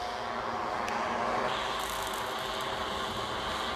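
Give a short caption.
Multirotor drone's propellers humming as it hovers, a cluster of steady tones that shift in pitch as the motors change speed, over a hiss.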